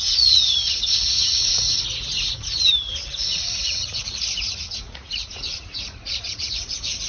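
A colony of baya weavers chattering: many overlapping high chirps, with a few clear falling whistles near the start and about two and a half seconds in.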